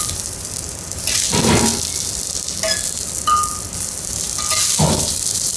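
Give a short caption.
Chateaubriand of Sendai-beef wagyu sizzling on a teppanyaki iron griddle.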